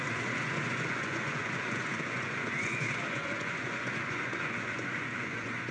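Audience applauding steadily after a line in a speech.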